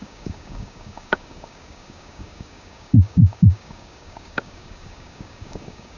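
Underwater recording through a camera housing: three quick low thumps in a row a little past two and a half seconds in, with a single sharp click before them and another after.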